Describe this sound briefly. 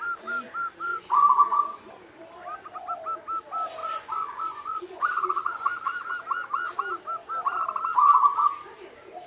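Zebra dove (perkutut) cooing.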